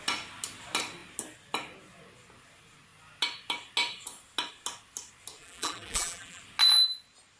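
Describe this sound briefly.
Steel wheel-bearing and steering-knuckle parts clinking and tapping against each other as the bearing is worked out of the knuckle: about fifteen sharp metallic clinks in two quick runs.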